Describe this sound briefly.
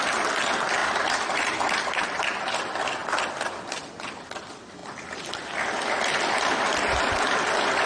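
Audience applauding.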